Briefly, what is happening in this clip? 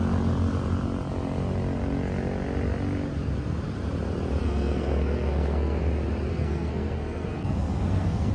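Motor vehicle engines running, heard in overlapping stretches that swell and shift in pitch as they pass by.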